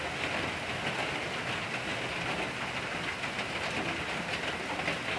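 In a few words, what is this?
rain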